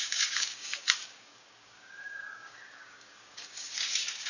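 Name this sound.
paper packet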